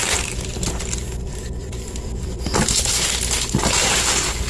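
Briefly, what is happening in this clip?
Bubble wrap crinkling and rustling as it is pulled off a cardboard box by hand.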